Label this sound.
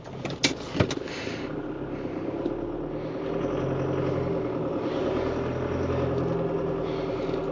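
tractor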